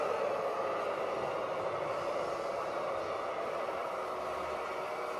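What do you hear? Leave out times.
A radio-controlled model vehicle running: a steady mechanical whine with several overtones that slowly drops in pitch and gets a little quieter.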